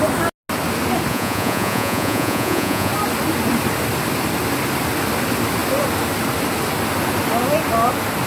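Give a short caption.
Steady rush of water from a rocky mountain stream.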